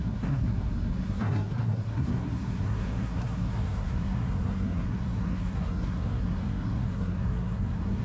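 Steady rushing of water with a low engine hum running underneath, and a brief sharper sound about one and a half seconds in.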